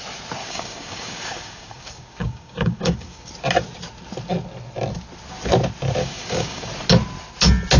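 A screwdriver working at the plastic overhead room-lamp console of a Kia Opirus (Amanti): irregular clicks, scrapes and knocks of the tool against the plastic. Near the end a loud, regular knocking starts, about three strokes a second.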